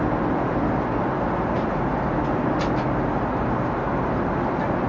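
Steady hiss and rumble of an airliner cabin, with a few faint clicks near the middle.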